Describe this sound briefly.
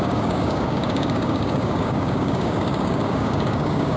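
Engines of outrigger fishing boats running steadily as the boats come in under power, a continuous dense engine noise with a fast pulsing.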